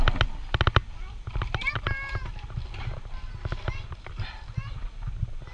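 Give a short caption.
Full-suspension Santa Cruz Nomad mountain bike rattling down a rough, rocky dirt singletrack: tyres crunching over dirt and stones with dense clicks and knocks from the bike, over a low wind rumble on the helmet-camera microphone.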